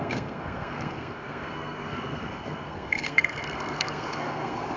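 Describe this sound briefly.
Outdoor background noise.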